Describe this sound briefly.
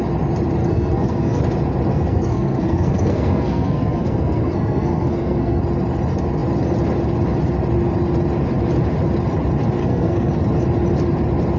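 A moving road vehicle's engine and tyre noise on asphalt, running steadily without letting up, with a constant hum.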